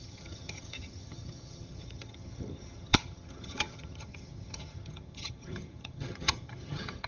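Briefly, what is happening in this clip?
A hard plastic phone case being pried off a phone by hand: slow fiddling with scattered sharp plastic clicks and scrapes, and a few dull knocks.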